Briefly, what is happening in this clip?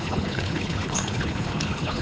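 Steady sound of running water.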